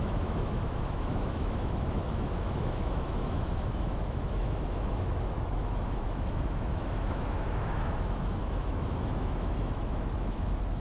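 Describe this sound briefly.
Steady road noise of a moving car, tyres and wind, easing off as the car slows for an intersection.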